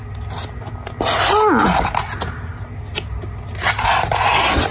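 Paper pages of a paperback book rustling as they are handled and flipped, loudest near the end. A short falling vocal sound comes in about one and a half seconds in.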